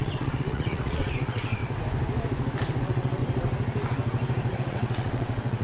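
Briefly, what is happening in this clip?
A motor running steadily with a low hum.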